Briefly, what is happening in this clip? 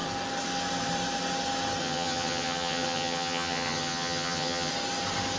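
Milltronics TRM3016 CNC mill with a 1/2-inch drill turning in its spindle, drilling holes through a steel ring: a steady machine hum with a thin high tone.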